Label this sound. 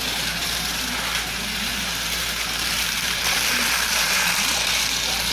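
toy car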